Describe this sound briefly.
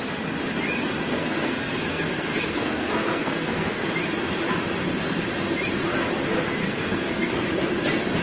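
Covered hopper cars of a freight train rolling steadily past, their wheels clacking over the rail joints, with a few brief high screeches from the wheels.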